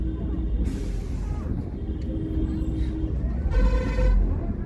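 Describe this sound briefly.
Busy street sounds.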